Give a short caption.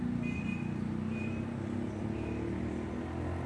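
A motor vehicle's engine running steadily, a low, even rumble.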